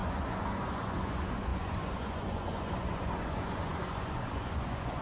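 Steady outdoor background noise, a low rumble with hiss, with no distinct events.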